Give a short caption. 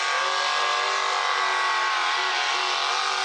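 Modified pulling truck's supercharged engine running flat out under load as it drags the sled.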